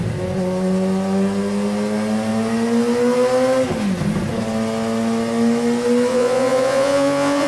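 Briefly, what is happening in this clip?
Kawasaki ZX-10R inline-four motorcycle engine accelerating hard through the gears, its pitch climbing and dropping at each of three upshifts on the stock exhaust, under a loud hiss.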